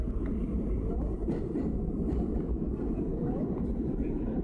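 New York City subway train running, heard from inside the car: a loud, steady rumble of wheels on rail, with a few faint clicks.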